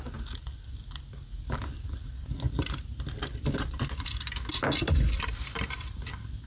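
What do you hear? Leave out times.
Plastic opening pick scraping and clicking along the edge of an iPhone 16 Pro as the glued-down screen is pried free of the frame: scattered small ticks and scrapes.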